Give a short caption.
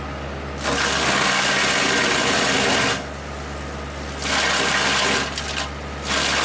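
Small tractor's engine running steadily, driving a homemade tractor-mounted wood chipper.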